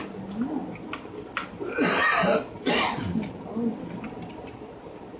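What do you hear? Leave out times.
Handling noise from assembling a ring light and tripod stand.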